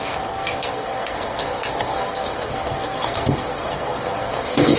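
Small precision screwdriver turning a screw into the side of an LCD panel's metal frame: faint scattered metal ticks and clicks, then a louder clatter of handling near the end, over a faint steady hum.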